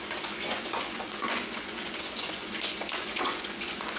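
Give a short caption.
Bacon sizzling and crackling in an electric skillet, with many sharp pops of spitting fat. Light clicks and scrapes come from a metal fork turning the strips over.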